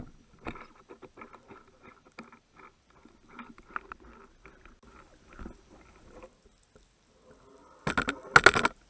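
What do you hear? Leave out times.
Underwater speargun shot.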